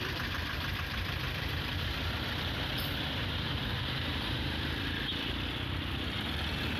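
Vehicle engines idling with street traffic: a steady low rumble.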